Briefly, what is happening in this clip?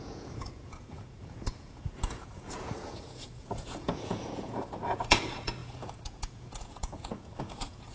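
Scattered metallic clicks and taps of hand tools on the valve rocker arms of a Honda 3.5-litre V6 as a rocker arm's lock nut is tightened down with its adjusting screw held in place.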